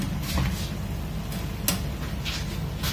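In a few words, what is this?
spoon and pan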